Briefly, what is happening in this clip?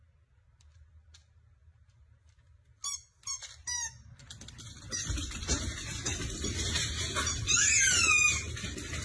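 A husky-type dog vocalizing in several bouts of high-pitched, squeaky yowls and whines that rise and fall in pitch, over a low steady hum.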